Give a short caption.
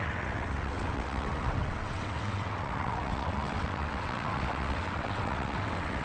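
Steady rush of a fast-flowing river running beneath a bridge, with a low wind rumble on the microphone.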